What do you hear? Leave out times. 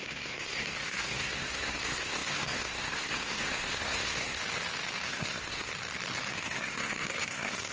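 Black Cat 'Big Cat' ground fountain firework spraying sparks, a steady hiss with crackle.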